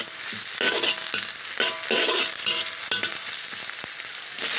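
Sliced garlic and onion sizzling in hot oil in a wok, stirred with a metal spatula that scrapes the pan in strokes about every half second. Near the end the sizzle becomes louder and steadier.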